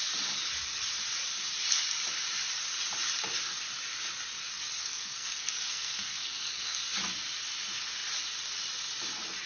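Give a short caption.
Sliced pork with onion and garlic sizzling in a nonstick frying pan as it is stirred with a wooden spatula that scrapes and taps the pan now and then.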